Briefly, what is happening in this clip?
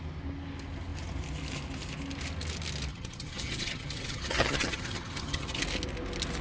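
Plastic courier mailer and cellophane wrap crinkling as a boxed smart watch is unwrapped and handled, over a steady low rumble.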